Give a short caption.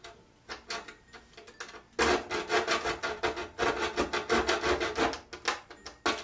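Keyhole saw cutting through thin sheet steel in short, rapid strokes, sawing away the metal between drilled holes to join them into one opening.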